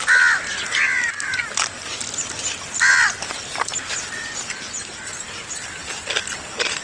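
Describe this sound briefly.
Crows cawing outdoors.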